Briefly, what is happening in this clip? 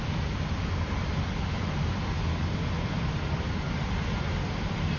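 Chapli kebabs sizzling in a wide pan of hot oil over a gas burner: a steady low roar with an even frying hiss above it.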